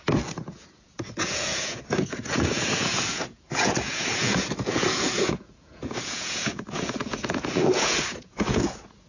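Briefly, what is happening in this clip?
Cardboard shoebox being opened and handled, with rustling and scraping as a pair of Nike Air Max 90 Futura sneakers is lifted out and turned over, and several sharp thunks as the shoes and box are knocked and set down.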